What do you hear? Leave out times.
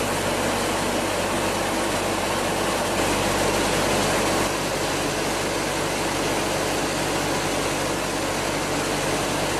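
Large band sawmill running: a steady machinery drone with a low hum.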